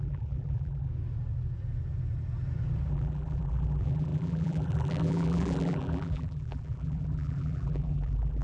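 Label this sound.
truck engine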